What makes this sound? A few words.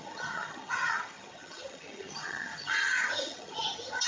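bird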